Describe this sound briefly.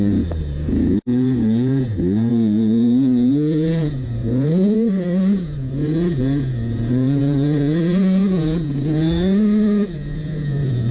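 Husqvarna motocross bike's engine, loud and close, revving up and falling back over and over as the rider accelerates, shifts and backs off around the track.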